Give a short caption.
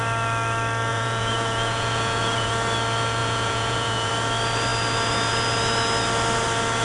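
Electric motor and propeller of a small delta-wing RC plane, heard through the onboard camera: a steady whine over a rush of air.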